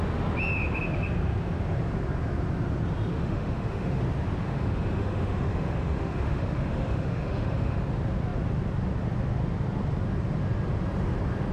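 Steady street traffic noise from passing motorbikes and cars, with a brief high-pitched toot about half a second in.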